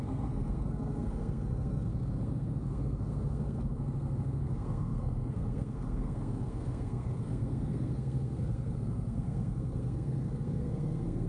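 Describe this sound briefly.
Indian V-twin cruiser motorcycle engine running steadily while riding, heard from a camera mounted on the bike, with road and wind noise.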